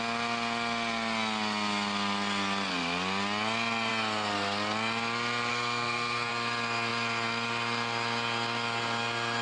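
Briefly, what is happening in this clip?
Gas-powered ice auger's engine running hard as its bit bores into lake ice.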